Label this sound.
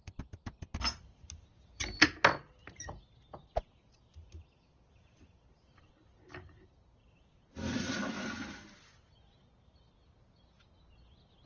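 hand vise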